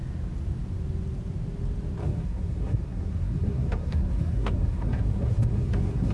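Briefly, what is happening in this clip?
Road rumble from a moving car heard from inside, with a faint engine hum that rises slightly in pitch and a few sharp ticks.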